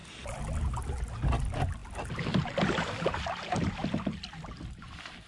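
Fishing kayak on calm water: a low wind rumble on the microphone, then a run of small irregular clicks and knocks from rod, reel and gear being handled while a lure is cast and retrieved.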